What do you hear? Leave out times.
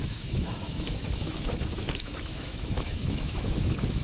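Full-suspension mountain bike riding downhill over a rough, rocky dirt trail: wind buffets the microphone with a steady rumble, and scattered clicks and rattles come from the bike bouncing over stones.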